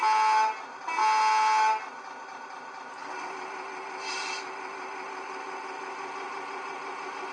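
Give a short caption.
Servonaut sound module in an RC model truck playing a Scania V8 sound through its speaker.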